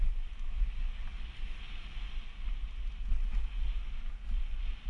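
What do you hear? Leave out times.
Wind buffeting a mountain bike rider's action-camera microphone with a heavy low rumble, over the steady hiss of knobby tyres rolling on a dry dirt trail.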